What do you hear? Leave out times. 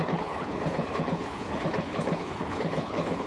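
EMD WDP4D diesel locomotive's 16-cylinder two-stroke engine rumbling louder as it approaches at speed.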